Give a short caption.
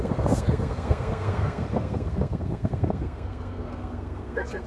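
Semi-truck cab at low speed: the diesel engine running underneath.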